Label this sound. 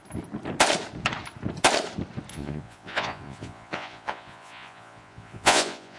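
rifle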